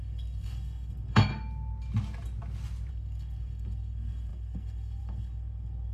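Kitchenware clanks sharply as it is set down about one and a half seconds in, ringing briefly, then a lighter knock follows. A few faint taps come after it over a steady low hum.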